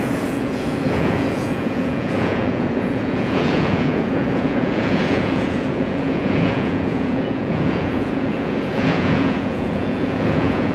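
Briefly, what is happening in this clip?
Double-stack intermodal well cars of a freight train rolling past.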